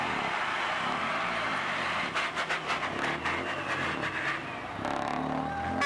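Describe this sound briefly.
Kubota tractor and a mud-stuck six-wheel truck running hard under load, the engine pitch climbing and falling again and again as they strain to drag the truck free.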